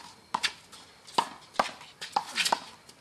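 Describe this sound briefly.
One-wall handball rally.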